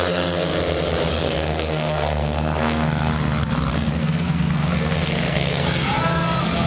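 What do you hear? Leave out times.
Several 500cc single-cylinder speedway motorcycles racing together, their engines running loud and hard with the pitch rising and falling continuously.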